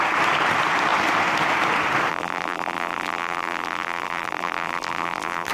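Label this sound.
applause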